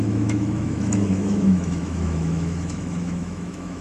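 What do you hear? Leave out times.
Impact wrench run in about eight short bursts, each winding up and down, spinning in and tightening the wheel bolts of a Mercedes-Benz wheel being refitted.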